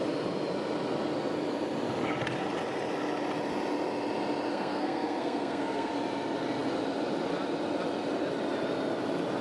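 Steady engine-like drone of 1:16 scale RC construction machines working, with a constant low hum and hall background noise; a faint click about two and a half seconds in.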